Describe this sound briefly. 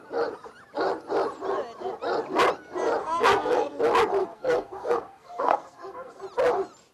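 Several large shepherd dogs barking repeatedly from their kennels, one bark on top of another, loud and continuous. The barking is stirred up by another dog roaming loose around the kennels.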